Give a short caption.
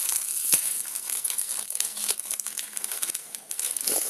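Plastic packet of thin dry vermicelli crinkling as a hand squeezes it and breaks the brittle strands out onto a plate, in uneven rustling spells with short pauses.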